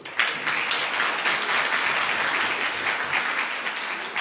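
Audience applauding. It starts a moment in and dies away near the end.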